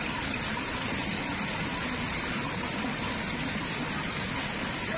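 Steady outdoor background hiss with no distinct events, topped by a thin, even high-pitched band.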